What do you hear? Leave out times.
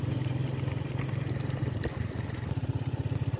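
Motorcycle engine idling with a steady, even pulse.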